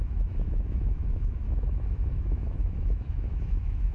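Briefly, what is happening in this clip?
Wind buffeting the microphone as a loud, low, unsteady rumble, with lapping harbour water underneath.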